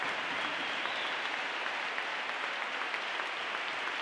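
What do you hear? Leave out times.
Large crowd applauding: dense, steady clapping that eases off slightly.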